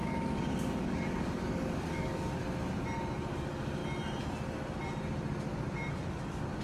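Stubsill longitudinal-door hopper cars rolling past on the rails: a steady heavy rumble of wheels and trucks, with brief high-pitched squeals now and then.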